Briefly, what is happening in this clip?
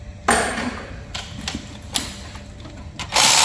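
A few sharp clicks and knocks.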